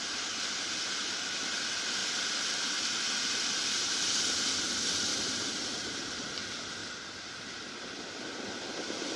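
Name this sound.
ocean waves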